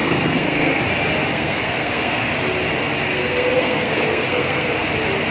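Steady fan-like hum of workshop background noise.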